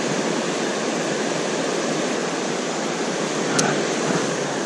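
Steady rush of river water flowing over rocks, with one brief click a little before the end.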